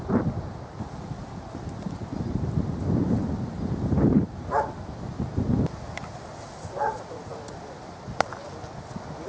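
Wind buffeting the microphone in gusts, with a few short distant calls and a single sharp crack about three-quarters of the way through.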